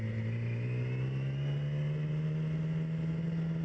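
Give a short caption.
2007 Yamaha YZF-R6 sportbike's 600 cc inline-four engine under way, heard from the rider's helmet.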